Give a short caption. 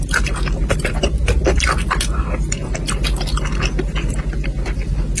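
Close-miked chewing of spicy braised fish: irregular wet mouth clicks and smacks as the food is bitten and chewed, over a steady low hum.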